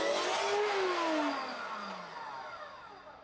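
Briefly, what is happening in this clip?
Abrasive metal chop saw cutting mild steel, the motor running with a steady whine over the hiss of the disc in the metal.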